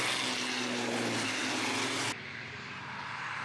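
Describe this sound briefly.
Turbocharged diesel engines of racing trucks running hard past on a circuit, several at once, their pitch climbing and falling as they accelerate and shift.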